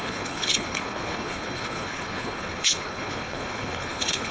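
A single short, sharp click about three seconds in, with a few faint ticks before it and near the end, over low hiss: the leaf shutter of a Mamiya Sekor 65mm f/6.3 lens tripping at its 1/250 s setting.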